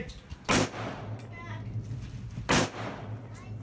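AR-15-style rifle firing two loud single shots about two seconds apart, each cut short by a brief echo.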